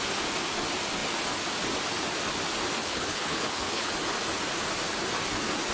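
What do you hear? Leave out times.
Stern paddle wheel of the steamboat Natchez churning the river, a steady, loud rush of splashing water.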